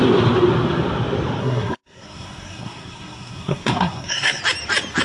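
A motor vehicle running close by, a steady low-heavy noise that cuts off abruptly about one and a half seconds in. Then quieter outdoor background with a run of sharp clicks and a few short high chirps.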